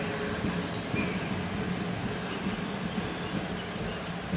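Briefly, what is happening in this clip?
CJ Gem 4/4 locomotive 401 rolling slowly, slowing down.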